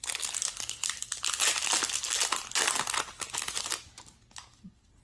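Foil Yu-Gi-Oh! booster pack wrapper crinkling as it is opened and handled, a dense crackle that stops about three and a half seconds in.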